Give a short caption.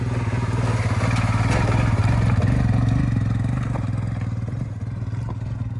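Royal Enfield Himalayan's 411 cc single-cylinder engine being ridden off-road.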